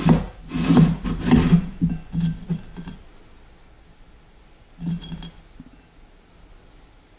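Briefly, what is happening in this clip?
Small steel ball bearings clicking and clinking as they are handled and pushed one by one into the greased ball track of a linear bearing carriage.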